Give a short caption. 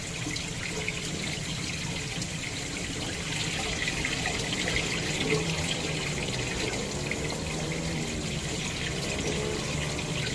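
Steady rush of running water, as from a forest stream, with a few light clinks of metal utensils.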